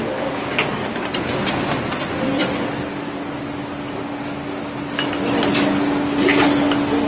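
Restaurant kitchen background: a steady mechanical hum under a noisy bed, with a few light clicks and clinks of utensils and dishes, a little louder near the end.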